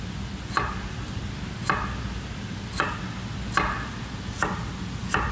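Chef's knife slicing a carrot into thin paysanne squares on a plastic cutting board. There are seven sharp knocks of the blade against the board, about one a second, coming a little quicker toward the end.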